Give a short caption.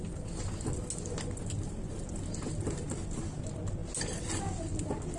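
Chocolate cake batter being stirred by hand in a bowl, faint and soft.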